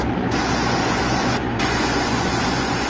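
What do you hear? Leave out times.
Gravity-feed airbrush spraying paint onto a wooden lure in short passes.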